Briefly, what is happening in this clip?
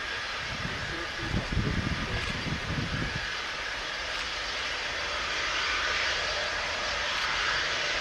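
Twin jet engines of a Boeing 767-200ER running at low thrust as the airliner rolls along the runway.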